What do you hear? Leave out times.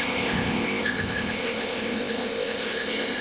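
Beaver 50 electric pipe threading machine running steadily, its motor and gear drive giving an even whine with a steady hum. It is running normally on its newly fabricated replacement spur gear.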